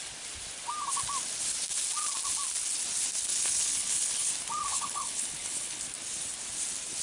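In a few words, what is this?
bird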